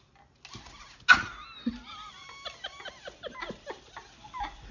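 A small animal's short, high squeaks in quick succession, with a sharp knock about a second in.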